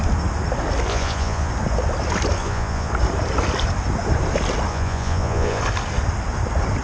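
Steady low rumble of wind buffeting the microphone, with scattered light crackles and rustles.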